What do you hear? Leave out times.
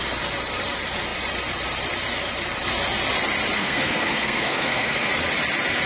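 Band sawmill running steadily, its blade sawing through a large teak log: a continuous high hiss over a low machine hum.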